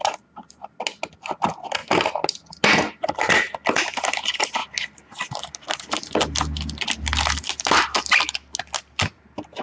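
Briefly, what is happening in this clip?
A cardboard trading-card box being handled and opened, with scattered crackles and clicks.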